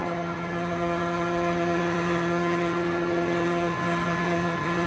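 HobbyKing Bix3's brushless electric motor and pusher propeller running at a steady takeoff throttle, recorded on board the plane: a steady buzzing whine that holds one pitch.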